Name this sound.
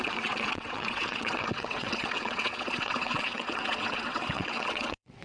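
water spout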